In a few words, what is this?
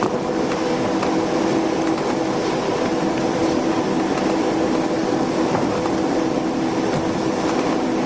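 ferry engine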